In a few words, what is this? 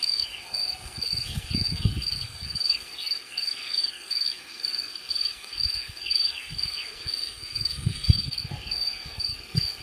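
cricket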